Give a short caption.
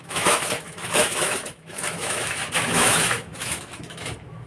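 Plastic packaging crinkling and rustling in a string of bursts as a garment is pulled out of its polybag.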